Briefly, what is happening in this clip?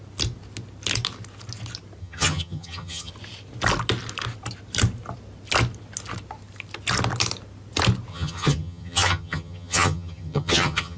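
Thick pink slime being pressed, kneaded and stretched by hand, giving a run of short, sharp wet pops and clicks as air pockets burst.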